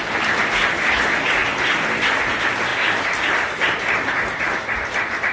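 Audience applauding: a dense, steady clatter of many hands clapping, thinning slightly near the end.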